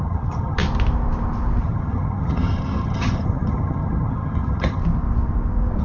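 Steady low outdoor rumble with a faint constant hum, broken by a few sharp clicks about half a second in, about four and a half seconds in and near the end, and a short hiss about two and a half seconds in.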